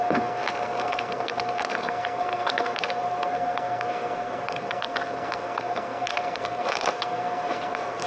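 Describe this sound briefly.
Chrome vinyl wrap film being worked down with a squeegee, giving irregular sharp crackles and ticks as it is pressed and tucked tight into the grille's edges, over a steady hum.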